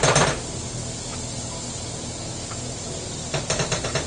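Salmon frying in a pan with a steady faint sizzle. A quick run of scraping and clicking from a utensil in the pan is heard at the start, and again from near the end.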